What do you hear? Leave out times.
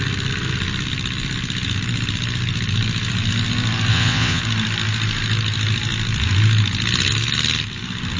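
Stripped race car's engine heard from inside the cabin.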